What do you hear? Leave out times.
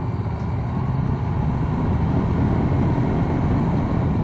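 Caterpillar C13 ACERT diesel engine of a city bus, heard from inside the rear of the bus, running steadily at low speed.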